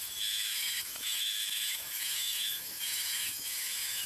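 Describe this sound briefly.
Power saw with a narrow blade cutting white plastic channel-letter strip.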